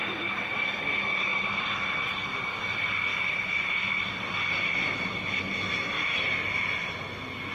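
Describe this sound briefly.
Boeing F-15E Strike Eagle's twin F100 turbofan jet engines running with a steady high whine over a rushing roar.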